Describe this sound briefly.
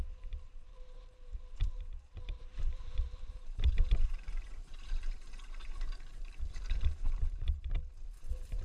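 Onboard sound of a mountain bike descending a rough dirt forest trail: wind buffeting the helmet-mounted microphone, with irregular rattles and thumps as the bike hits bumps.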